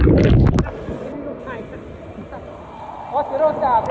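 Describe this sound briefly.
Water sloshing and splashing close to the microphone.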